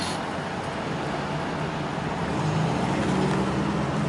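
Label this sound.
vehicle engine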